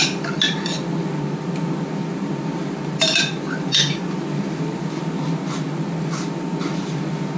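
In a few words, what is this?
spoon and jar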